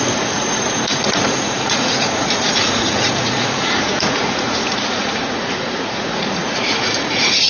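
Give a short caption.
Small metal clicks, clinks and scraping as tin-can engine parts and a thin metal rod are handled and worked with a screwdriver.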